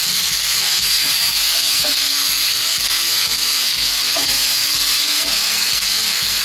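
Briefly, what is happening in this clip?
Sliced onions, green chillies and curry leaves sizzling in hot ghee in a non-stick frying pan while a wooden spatula stirs them, with a faint knock of the spatula on the pan now and then. The onions are frying toward light brown.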